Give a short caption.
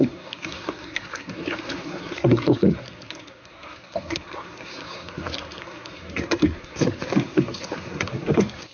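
Wooden paddle working a small outrigger canoe: irregular splashes of paddle strokes in the water and sharp knocks against the hull, coming in clusters over a steady wash of water.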